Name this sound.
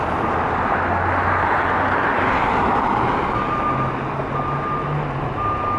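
reversing alarm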